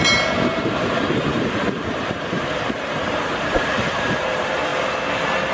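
Large mobile crane truck's diesel engine and machinery running steadily, with a brief high whine in the first second.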